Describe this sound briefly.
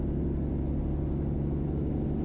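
Straight-piped Detroit Diesel Series 60 inline-six diesel in a Kenworth truck, heard from inside the cab as it drives. Its drone climbs in pitch and drops back several times as the truck works through the gears.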